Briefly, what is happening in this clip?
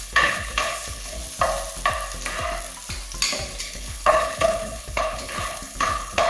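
Minced garlic frying in hot oil in a pot, sizzling steadily while a spatula stirs and scrapes against the pot in repeated short strokes.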